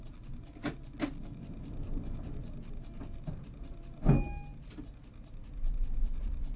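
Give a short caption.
Inside a tram's driver's cab.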